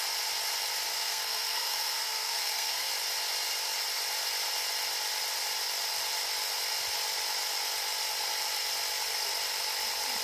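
Small portable electric air compressor running steadily as it pumps air into a rugby ball, a constant motor drone with a high whine.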